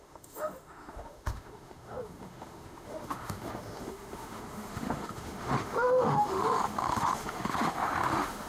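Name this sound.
dog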